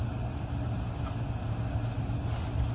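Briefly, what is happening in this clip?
Steady low rumble of a passenger train heard from inside the carriage as it rolls into a station, with a few faint clicks from the running gear.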